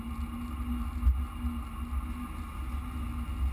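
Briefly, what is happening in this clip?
Off-road vehicle driving along a rough dirt trail: a heavy low engine and drivetrain rumble that rises and falls with the throttle, with three sharp knocks as it jolts over bumps.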